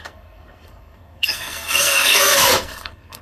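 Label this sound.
cordless drill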